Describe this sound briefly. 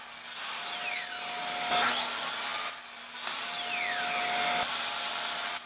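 Craftsman compound miter saw cutting 2x4 lumber, its blade whine rising and falling through repeated cuts in two long loud stretches. Between them, a quieter steady hum.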